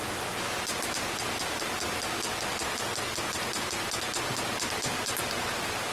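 A quick series of small, sharp button clicks, about five or six a second, from a button being pressed over and over; they start about a second in and stop near the end.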